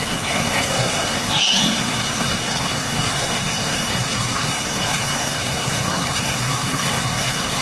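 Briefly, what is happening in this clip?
River water trickling steadily along the bank.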